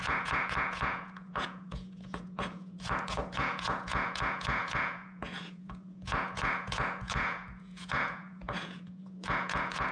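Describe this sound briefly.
Chef's knife chopping garlic cloves on a wooden cutting board.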